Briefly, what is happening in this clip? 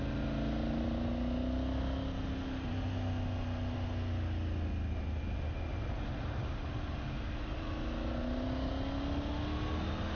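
Triumph Tiger 900 Rally Pro's three-cylinder engine running on the move, its pitch rising and falling repeatedly as the revs change through the bends, over a steady rush of road and wind noise.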